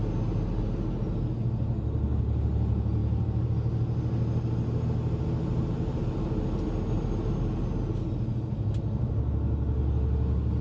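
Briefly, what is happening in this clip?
Semi truck's diesel engine running at highway cruising speed, heard from inside the cab: a loud, steady low drone whose pitch shifts slightly a few times.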